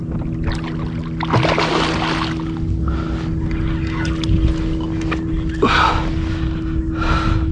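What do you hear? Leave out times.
Short rushes of splashing water around a fishing kayak while a hooked redfish is fought, over a steady low hum.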